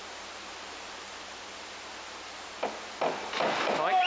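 Steady hiss of an old broadcast recording with faint pool-hall ambience; in the last second or so, a few short sharp knocks of a diving springboard and the splash of a diver's entry.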